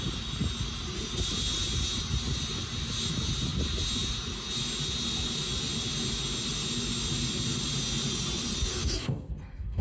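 Cordless drill running steadily with a high whine, pressed down into the bus roof, cutting off abruptly about nine seconds in. A low rumble of wind on the microphone lies underneath.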